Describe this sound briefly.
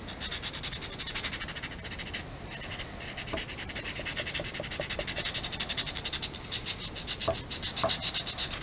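Small metal hand file scraping back and forth on a plastic model-kit part in quick, short strokes.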